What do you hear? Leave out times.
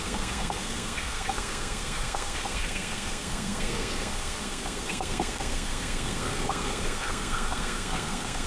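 Dawn outdoor ambience: a steady low rumble with many scattered short bird chirps and calls.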